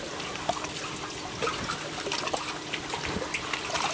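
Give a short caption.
Lake water lapping and trickling against rocks and a wooden dock, with a steady hum from a 1/10-scale RC rock crawler's electric motor.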